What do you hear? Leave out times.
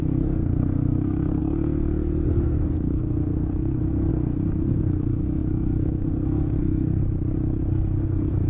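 Yamaha WR155R dirt bike's single-cylinder four-stroke engine running under way on a rough dirt trail, heard close up from the bike.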